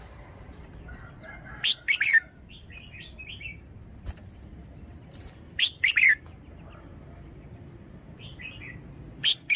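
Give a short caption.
Red-whiskered bulbul singing.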